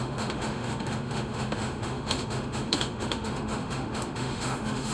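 Eating at a table: metal spoon and fork clicking against plates a few times, faint and sharp, about two to three seconds in, over a steady low hum.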